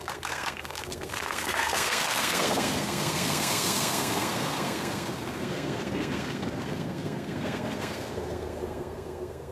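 A beaver-gnawed tree cracking sharply several times as it gives way, then crashing into the water with a big splash, the rush of water and branches slowly dying away near the end.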